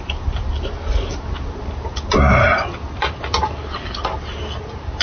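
Eating sounds over a bowl of ramen: scattered light clicks and taps of utensils and chewing. A brief louder sound comes about two and a half seconds in, followed by one sharp click.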